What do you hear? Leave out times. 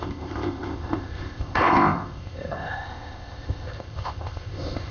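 Aluminium pop cans clinking and knocking against each other and the wooden hopper as they are lifted out to clear a jam.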